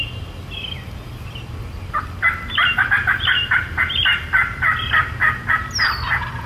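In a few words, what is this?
turkey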